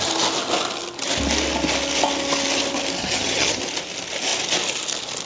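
Makeup products and their containers clattering and clinking continuously as they are handled and sorted.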